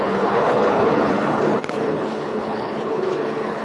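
Steady background noise with a low hum, easing off slightly, and a single sharp click a little under two seconds in.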